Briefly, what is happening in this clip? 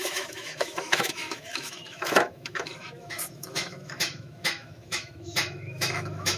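Irregular clicks, taps and rustles of a 4-USB DC clip charger and its cardboard box and plastic packaging being handled.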